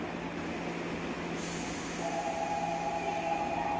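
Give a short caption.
Subway train standing at the platform, its equipment humming steadily.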